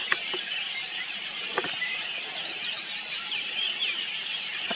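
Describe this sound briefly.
Outdoor evening birdsong: many birds chirping together.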